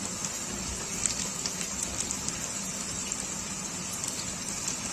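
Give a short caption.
Chicken pieces deep-frying in hot oil in a pan: a steady sizzle with scattered crackles and a few sharp pops.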